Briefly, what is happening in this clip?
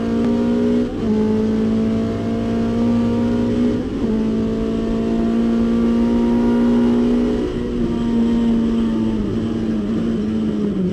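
Datsun 510 race car's engine running at high revs in fifth gear, heard from inside the cabin.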